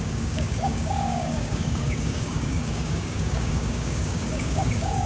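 A bird calling twice, about four seconds apart, each time a short note followed by a longer arched one, over a low steady background rumble.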